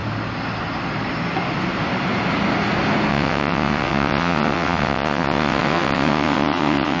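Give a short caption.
Diesel engines and tyres of MAN fire engines driving past on an emergency run.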